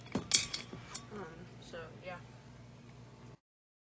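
A sharp plastic click as the cap comes off a can of Atmosphere Aerosol haze spray, followed by a few lighter clicks and knocks within the first second. The sound then cuts off abruptly shortly before the end.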